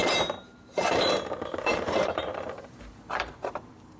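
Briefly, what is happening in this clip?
Metal clanking and clinking as the freshly welded aluminum panhead cylinder head is handled on a steel bench.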